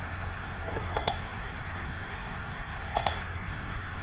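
Computer mouse double-clicking twice, each a quick pair of sharp clicks, about a second in and again a couple of seconds later, over a faint low hum.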